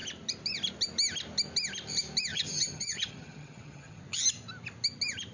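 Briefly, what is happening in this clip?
A mixed cage of small parrots (sun conures, cockatiels and budgerigars) squawking and chirping in shrill clusters of rapid calls, with short lulls in between.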